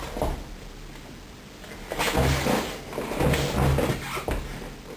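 A few short knocks and clatters of things being handled and set down, spread through a small room's quiet.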